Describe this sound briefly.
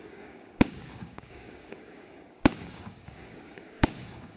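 A 118-shot, 30 mm fireworks compound cake firing.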